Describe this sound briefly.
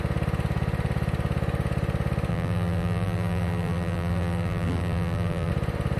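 Engine of a TroyBilt Bronco lawn tractor, a 19 hp Kohler Courage, running steadily while the tractor stands still.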